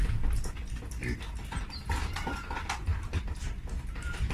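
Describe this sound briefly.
A fox's and a Samoyed puppy's paws and claws pattering and clicking on wooden floorboards, in scattered irregular taps and light knocks, with a few brief faint high squeaks.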